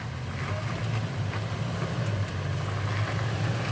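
Toyota Tacoma pickup's engine running steadily at low revs as the truck crawls over rock ledges, growing slightly louder as it comes closer.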